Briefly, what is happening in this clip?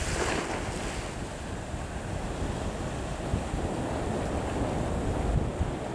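Wind buffeting the microphone, a loud, steady rushing with a deep rumble.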